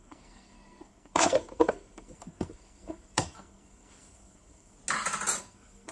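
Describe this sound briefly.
Handling noise.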